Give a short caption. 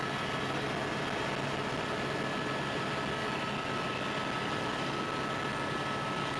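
Helicopter in flight: steady, loud engine and rotor noise with a low hum and a thin, steady high whine.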